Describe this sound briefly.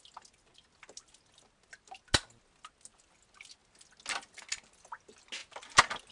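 Water dripping from a drained hot-water PEX line.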